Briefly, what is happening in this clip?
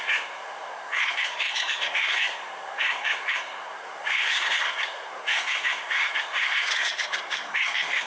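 Acorn woodpecker calling.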